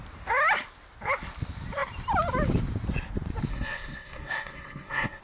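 American Staffordshire terrier whining in two high, wavering cries while it tugs at a tree branch held in its jaws. The dry twigs and brush crackle and rustle throughout.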